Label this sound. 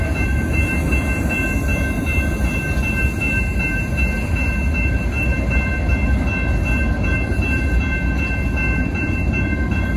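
freight train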